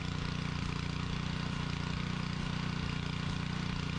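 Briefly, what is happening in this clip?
Pressure washer's small engine running steadily at one constant speed.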